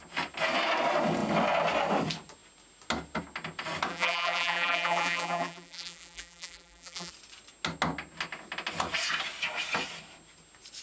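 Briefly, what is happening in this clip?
Stanley No. 72 chamfer plane taking shavings off the edge of a wooden board.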